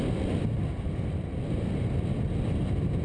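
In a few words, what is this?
vehicle ride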